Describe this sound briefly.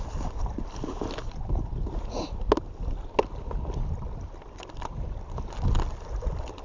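Wind buffeting the camera microphone in an uneven low rumble, with rustling and a few sharp clicks as a plastic tackle box and a plastic bait bag are handled.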